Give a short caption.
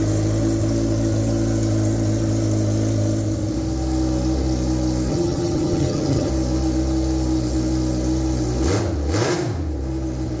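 Yamaha APEX four-cylinder four-stroke snowmobile engine, mounted in a Kitfox IV, running at a steady idle just after its first start.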